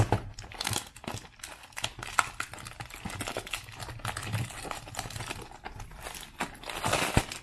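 Plastic shrink wrap being torn and peeled off a cardboard trading-card box, crinkling and crackling irregularly, loudest about seven seconds in.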